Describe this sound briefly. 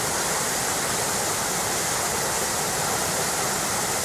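Rain-swollen creek in flood, muddy water rushing and churning in a steady, loud rush.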